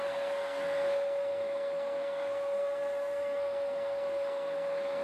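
Household vacuum cleaner running steadily, a constant motor whine over a rush of air.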